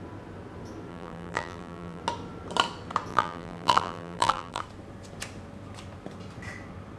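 Metal spoon clinking against a glass mixing bowl while stirring a sauce: about a dozen sharp, ringing clinks in quick succession that die away about halfway through.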